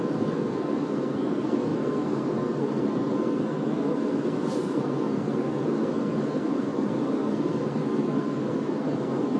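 Steady background room noise, an even low hiss with a faint steady tone running through it, and one faint brief tick about five seconds in.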